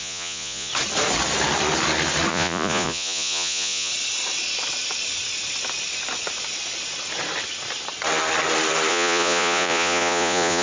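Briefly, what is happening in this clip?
A few knocks as the bare crankcase of an 1115 diesel engine is set down.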